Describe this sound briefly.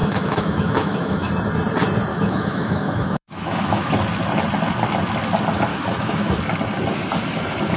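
Pork pieces frying in hot oil in a frying pan: a faint sizzle with scattered crackles and pops.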